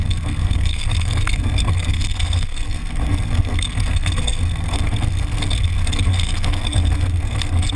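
A rally car driving at speed over a dirt and grass stage, heard from a camera mounted on the outside of the car: engine running, with a heavy, uneven low rumble of wind and road noise on the microphone.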